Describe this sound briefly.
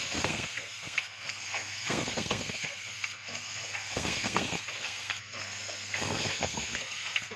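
Automatic switch-assembly machine running: a steady hiss of compressed air over a low hum.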